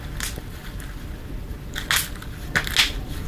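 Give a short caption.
Runny slime being stretched and squeezed by hand, giving faint scattered clicks and crackles.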